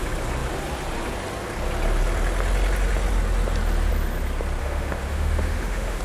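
Steady low outdoor rumble and hiss, with faint footsteps on asphalt about twice a second as someone walks.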